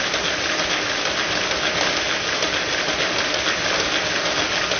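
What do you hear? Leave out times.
Ice skating treadmill running steadily, its wide moving belt and drive making a continuous, even rushing noise.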